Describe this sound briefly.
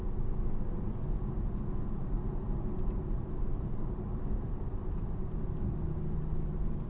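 Infiniti Q50 3.0t twin-turbo V6 with a custom catback exhaust, heard from inside the cabin while cruising at steady speed. The exhaust drones low and even, with road noise underneath.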